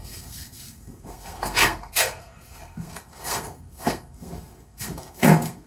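Light knocks and clicks of hands handling small parts, with one sharper knock nearly five and a half seconds in. A short steady hum starts just before the end.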